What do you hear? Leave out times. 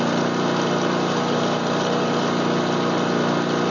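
Zero-turn riding mower engine running steadily at a constant speed, with no revving or changes.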